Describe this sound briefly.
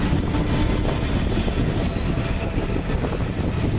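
City street traffic heard from a moving electric rickshaw: steady road and wind rumble, with motorcycles and cars passing close by.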